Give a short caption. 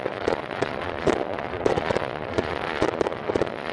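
Fireworks display going off in rapid succession.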